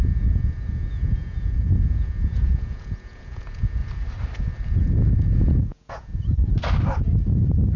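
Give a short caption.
Deerhounds in a few short bursts of high yelps and barks, over a steady low rumble.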